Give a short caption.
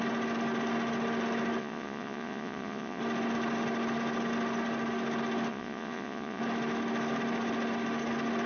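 Giddings horizontal boring mill running steadily with a constant hum, its Woodruff keyseat cutter milling a keyway into an 8620 steel camshaft core.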